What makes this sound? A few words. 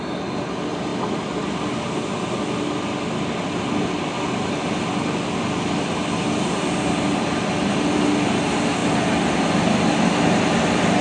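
freight train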